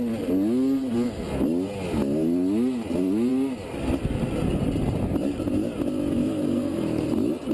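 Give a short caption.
Honda CR500R's single-cylinder two-stroke engine, ridden hard, its revs rising and falling over and over as the throttle is worked.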